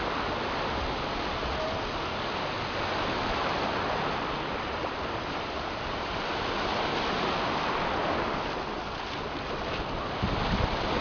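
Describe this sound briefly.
Small waves breaking and washing through the shallows in a steady surf wash, with wind rumbling on the microphone.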